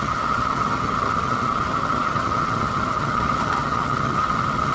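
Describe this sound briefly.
Steady background hiss with a constant mid-pitched hum: room tone or recording noise.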